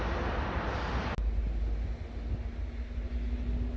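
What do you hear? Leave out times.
Wind buffeting the microphone over a steady rush of road traffic.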